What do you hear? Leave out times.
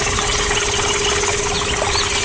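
Small engine of a miniature diesel-engine water pump model running steadily with a rapid chugging knock.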